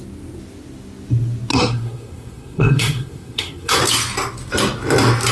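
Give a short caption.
Clinks, knocks and scrapes of a glass lamp lens and its painted metal bezel ring being handled and fitted together.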